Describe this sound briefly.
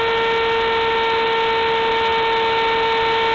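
Router spindle on a homemade CNC mill running at high speed while cutting into a wooden board: a loud, steady whine over a hiss of cutting noise.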